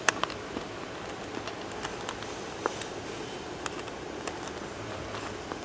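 Scattered light metallic clicks and ticks as a hex key and wrench tighten nylock nuts on small screws through metal joint plates.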